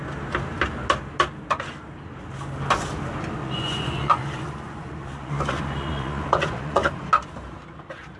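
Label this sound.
spoon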